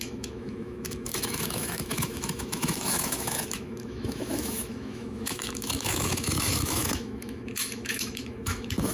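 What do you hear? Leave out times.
A corrugated cardboard box being pulled open by hand: packing tape tearing from the flaps, with cardboard scraping, rustling and irregular knocks.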